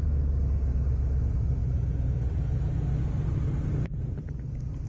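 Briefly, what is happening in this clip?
Light aircraft's piston engine and propeller running at low taxi power, heard from inside the cockpit as a steady low drone.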